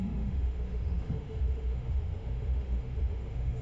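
Jeep engine running with a steady low rumble, heard from inside an open off-road jeep.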